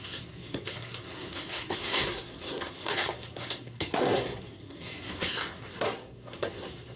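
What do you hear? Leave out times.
Cardboard shipping box being opened and unpacked by hand: rustling and crinkling of cardboard and crumpled packing paper.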